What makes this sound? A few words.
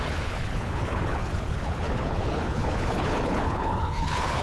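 ocean waves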